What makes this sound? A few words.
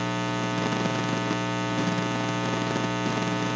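mains hum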